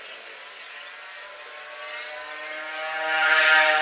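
A motor running, its pitch rising slowly as it grows louder to a peak near the end.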